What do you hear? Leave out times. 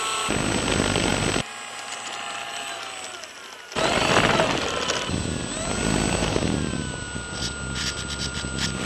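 T-28 RC model plane's motor and propeller, heard from a camera mounted on the plane. After some shorter mixed sounds.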